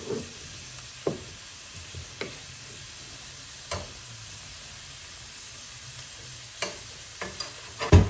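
Scattered clicks and taps of a metal spoon and tongs against a frying pan while a spoonful of coconut oil is added and the vegetables are stirred, over a faint sizzle of frying. The loudest knock comes near the end.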